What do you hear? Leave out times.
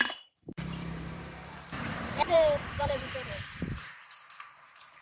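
A metal cooking pot and its lid clinking together as they are handled.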